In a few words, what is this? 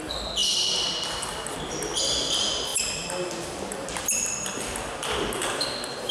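table tennis ball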